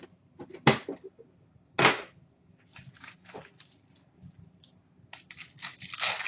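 Foil hockey-card packs being handled: three sharp crinkling slaps about a second apart as the packs are set down and stacked, faint rustling, then a wrapper being torn open near the end.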